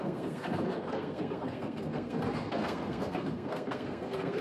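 Wind-driven paint mill machinery running: wooden cog gear wheels meshing and an iron-banded edge-runner stone turning make a steady rumble with irregular clattering knocks.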